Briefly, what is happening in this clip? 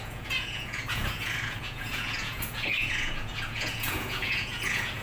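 A cage of zebra finches chirping: many short, high chirps at irregular intervals.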